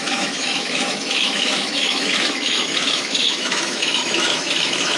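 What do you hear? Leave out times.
OO gauge model train running on the layout's track: a continuous fine rattle and clicking of small metal wheels over the rails, with the motor's whirr. It grows slowly louder as the train comes nearer.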